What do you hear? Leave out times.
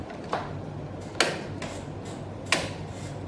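Plastic louvers of a mini-split air conditioner's indoor unit being snapped back into their clips by hand.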